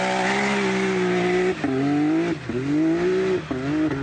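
Can-Am Maverick X3 Turbo's turbocharged three-cylinder engine pulling hard under full throttle, running through an exhaust whose catalytic converter has been gutted. The engine note holds high and steady, dropping briefly and climbing again three times.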